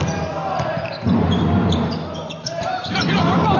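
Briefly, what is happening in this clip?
Basketball game sound in an arena hall: the ball dribbling, sneakers squeaking on the hardwood court, and crowd voices, all echoing in the hall.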